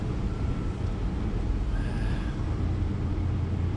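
Semi truck engine and road noise heard from inside the cab while driving: a steady low drone that grows a little stronger about three seconds in.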